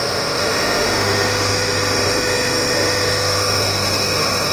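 The milk pump and the water pump of an ECM Veronica PLUS coffee machine running together with a steady loud buzz, then cutting off suddenly at the very end. The pumps are running when they should not, because the machine reports its front panel open; the repairer says something is plainly wrong with the microcontroller.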